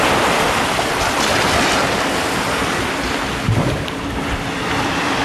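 Small waves washing on a sandy shore, with wind on the microphone. A brief low thump about two-thirds of the way through.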